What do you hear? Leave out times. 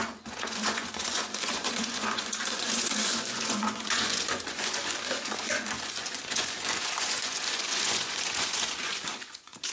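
Thin plastic packaging bags crinkling and rustling as a new plastic bathtub drain trap kit is pulled out of them by hand.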